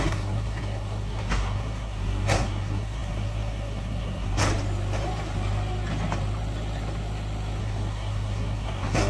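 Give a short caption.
JCB backhoe loader's diesel engine running steadily while its backhoe bucket breaks into a brick and concrete building, with about ten scattered knocks and crashes of brick and concrete.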